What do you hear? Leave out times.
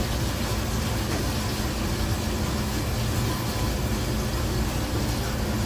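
Steady rumbling hiss of a commercial wok range and its exhaust hood running, with no break or change.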